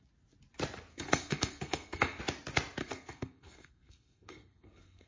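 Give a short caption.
Tarot cards being handled.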